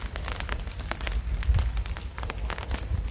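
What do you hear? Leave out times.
Rain falling in a garden, with many individual drops ticking sharply on surfaces over a steady hiss and a low rumble underneath.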